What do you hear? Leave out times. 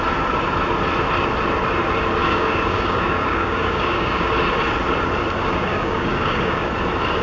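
Steady diesel engine drone from the tug and container ship passing close by.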